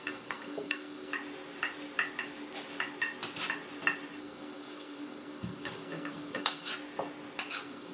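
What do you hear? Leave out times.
Teaspoon clinking and scraping against a pot and a vareniki mould as filling is scooped and pressed into the mould's hollows, in quick irregular clusters of light taps over a low steady hum.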